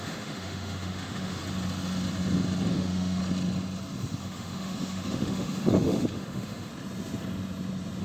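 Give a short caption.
Kubota DC70Plus rice combine harvester's diesel engine running steadily under harvesting load, a continuous low hum.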